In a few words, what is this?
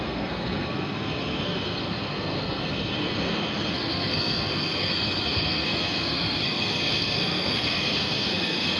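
train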